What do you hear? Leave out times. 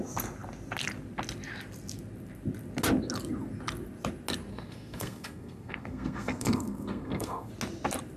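Close-miked chewing and eating mouth sounds of someone eating Indian milk and cashew sweets.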